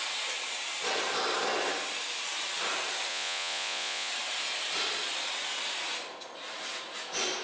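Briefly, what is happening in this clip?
Vacuum tube lifter hissing with rushing air as it grips and lifts a gas cylinder.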